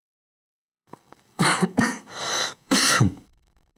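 A man coughing and clearing his throat in short bouts, about one and a half seconds in and again near three seconds, with a brief sharp knock between them.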